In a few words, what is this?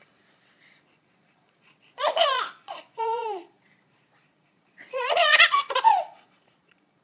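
baby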